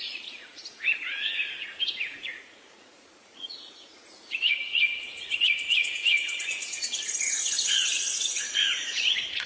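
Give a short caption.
Birdsong: small birds chirping in quick, repeated phrases.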